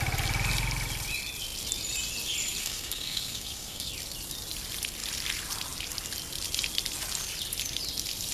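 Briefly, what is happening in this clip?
Water from a garden hose spraying and splashing onto plants: a steady hissing spray that grows louder.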